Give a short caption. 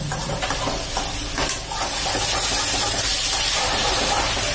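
A spatula scraping and knocking against a kadai while it stirs chopped banana stem and potato frying in the pan, with a steady sizzle underneath.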